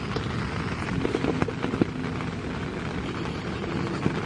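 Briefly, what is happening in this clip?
Rain pattering on tent fabric.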